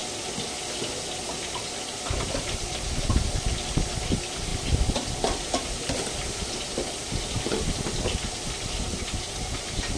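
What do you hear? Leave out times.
Chicken wings deep-frying in a wok of hot oil: a steady, even sizzle.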